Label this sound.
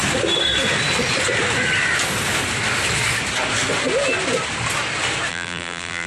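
pigeon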